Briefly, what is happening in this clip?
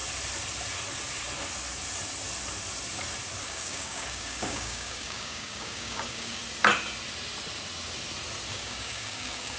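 Fish frying in hot oil in a kadai on a gas stove: a steady sizzle.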